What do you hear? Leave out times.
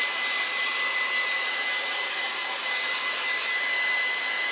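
Handheld hair dryer switched on.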